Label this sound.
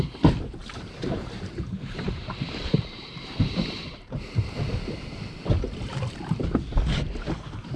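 dinghy handling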